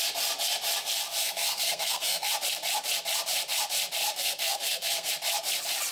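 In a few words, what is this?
sandpaper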